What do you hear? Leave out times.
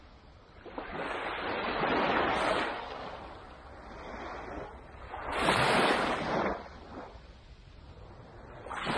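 Gentle surf on a sandy beach.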